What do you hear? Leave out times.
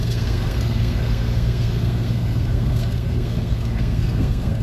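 Car engine and tyre rumble heard from inside the cabin while driving, a steady low hum.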